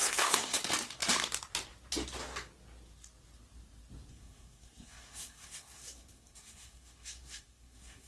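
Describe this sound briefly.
Trading cards and plastic handled at close range.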